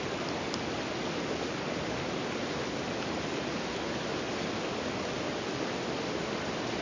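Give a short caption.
Rushing mountain river rapids.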